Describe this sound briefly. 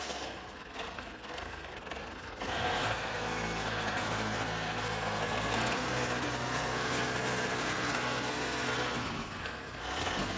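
Self-loading concrete mixer truck's engine running close by, its speed stepping up and dropping back several times.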